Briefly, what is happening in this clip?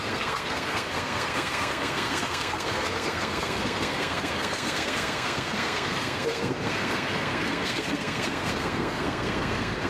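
Freight cars of a long manifest train rolling past close by: a steady loud rumble of steel wheels on rail, with repeated clickety-clack as the wheels pass over rail joints.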